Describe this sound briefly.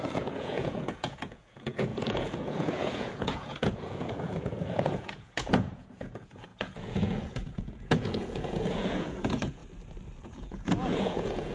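Skateboard rolling back and forth on a wooden mini ramp: a steady wheel roar broken by frequent sharp clacks and knocks as the board and trucks hit the ramp and coping.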